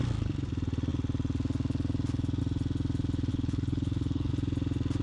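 Hawk 250 dirt bike's single-cylinder four-stroke engine in first gear. The revs drop in the first half-second as the throttle closes, then the engine runs steadily at low revs with an even pulsing beat.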